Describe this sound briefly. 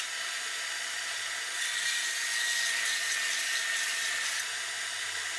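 A hand file rasping back and forth across the chestnut-wood handle of a cleaver clamped in a vise, in fast even strokes.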